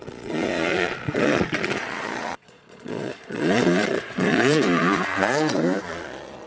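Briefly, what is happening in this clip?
Two-stroke single-cylinder engine of a KTM 125 XCW enduro bike revving up and easing off again and again as it is ridden off-road. It comes in several separate stretches that cut off suddenly.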